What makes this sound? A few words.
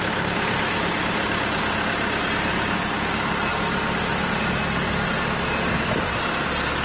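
diesel engine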